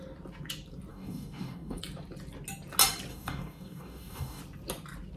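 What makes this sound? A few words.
cutlery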